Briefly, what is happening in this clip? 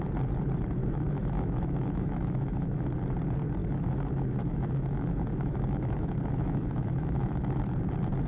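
Loud, steady wind noise rushing over the microphone of a camera on a bicycle moving at about 35 to 40 km/h.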